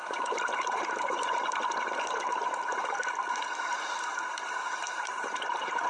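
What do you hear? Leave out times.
Underwater ambience picked up by a camera in a waterproof housing: a steady watery hiss with a few constant high tones and scattered faint clicks and crackles.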